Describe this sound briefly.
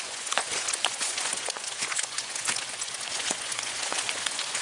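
Rain falling on the woods and the leaf-covered ground: a steady hiss with many separate drops ticking.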